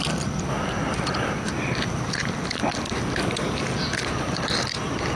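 Scattered small clicks and soft rustles of hands handling a freshly caught small largemouth bass and the fishing line close to the microphone, over a faint steady background with a thin high tone.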